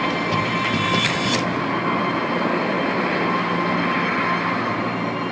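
Steady city street noise: a continuous hiss and hum of traffic with no clear single event.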